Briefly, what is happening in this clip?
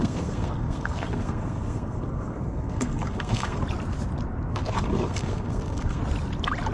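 Water splashing and dripping irregularly around a small inflatable kayak, over a steady low rumble of wind on the microphone.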